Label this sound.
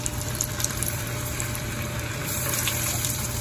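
frying oil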